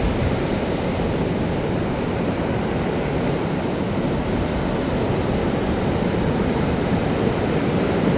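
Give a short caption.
Ocean surf breaking and washing up a sandy beach, a steady rushing noise with wind on the microphone. It grows louder.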